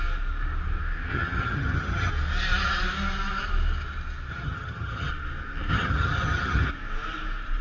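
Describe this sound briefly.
Motocross motorcycle engines running and revving, over a heavy low rumble.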